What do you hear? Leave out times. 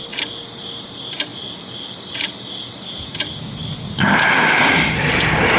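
Night ambience of crickets chirping steadily.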